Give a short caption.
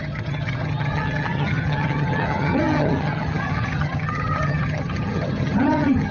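Royal Enfield single-cylinder motorcycle engines running with a steady low hum as the bikes come slowly past. Several people's voices talk and call out over the engines throughout.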